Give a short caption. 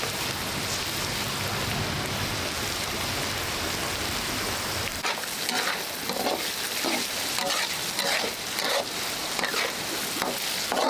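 Heavy rain falling steadily.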